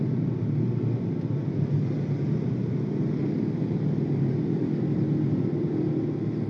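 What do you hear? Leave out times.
Motorcycle engine running at a steady cruise while riding in traffic: an even engine drone mixed with road noise.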